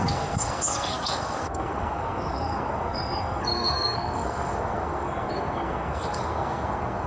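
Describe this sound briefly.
Wild songbirds singing and calling.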